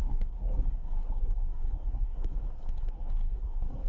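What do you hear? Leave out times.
Jeep Wrangler driving slowly over a rough gravel road.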